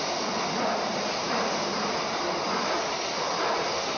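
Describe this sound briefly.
Bucharest metro carriage running, heard from inside the car: a steady loud rushing rumble of the train in motion.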